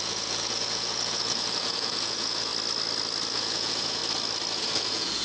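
Kubota tractor engine running steadily while driving the fan of a Grapemaster Blast airblast sprayer, which blows with a steady high whine over a rush of air. There are two sharp ticks, one about one and a half seconds in and one near five seconds. Just after five seconds a deeper rumble comes in and the whine drops slightly in pitch.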